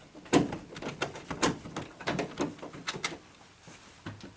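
A quick run of small clicks and taps from a hand tool and metal parts of a tumble dryer's cabinet as a side panel's retaining clip and nut are worked loose, then two more clicks near the end.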